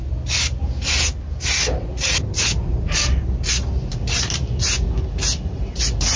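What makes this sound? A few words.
rubbing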